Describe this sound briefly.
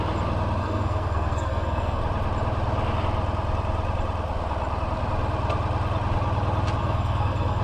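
Honda VFR1200X Crosstourer's V4 engine running steadily at low, even revs.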